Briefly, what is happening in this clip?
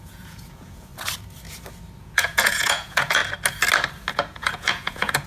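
Sharp metal clicks and clacks of a PTR-91 rifle's parts being handled and fitted together during reassembly.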